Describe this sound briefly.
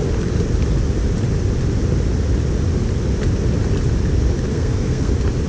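Loud steady low rumbling noise with no clear pitch.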